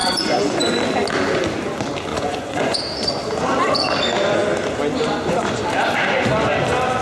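Trainers squeaking and thudding on a sports hall's court floor as players run and cut, with short high squeaks scattered through, and indistinct voices echoing in the large hall.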